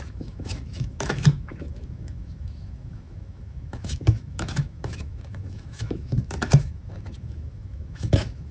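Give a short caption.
Glossy oracle cards being flipped through one by one in the hands, with faint, irregular clicks and slides as each card is moved.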